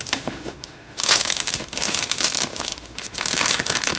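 A foil blind-bag wrapper crinkling as it is handled and worked open, in two bouts of dense crackling after a quieter first second.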